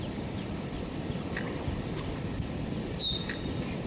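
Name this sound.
bird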